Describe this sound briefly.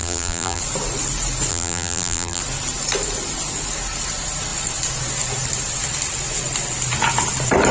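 Diced onions sizzling as they fry in hot oil in a nonstick frying pan, with a wooden spatula stirring and scraping them around the pan.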